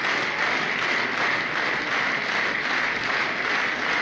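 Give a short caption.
A large audience applauding, a dense and steady clapping that holds without a break.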